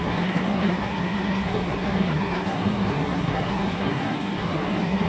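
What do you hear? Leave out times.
Interior sound of a Toronto streetcar running along the street: a steady rumbling ride noise with a constant low hum underneath.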